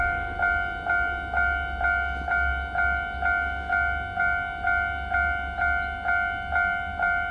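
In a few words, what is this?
crossing bell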